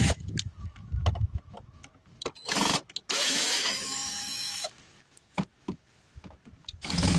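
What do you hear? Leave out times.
Cordless drill-driver backing out the three screws that hold a car's inner door handle.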